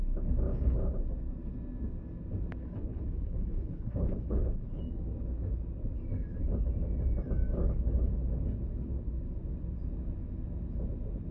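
Alstom Citadis tram running on the rails: a steady low rumble, with a few faint voices in the background and a single sharp click about two and a half seconds in.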